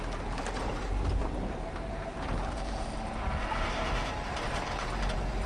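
Off-road 4x4 crawling slowly over rutted dirt close by: a low engine rumble with tyres crunching over dirt and stones, and many small clicks and knocks from the running gear.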